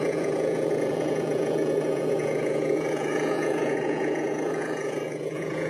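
Steady engine-idle sound with a constant low hum, played by the tuned Traxxas Summit RC truck's engine-sound unit.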